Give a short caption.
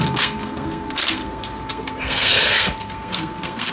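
QiYi Wuji 7x7 speed cube being turned by hand.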